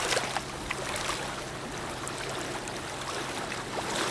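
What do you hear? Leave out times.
Steady low drone of ship engines from the passing container ship and her tug, under a rushing wash of water and wind that swells several times.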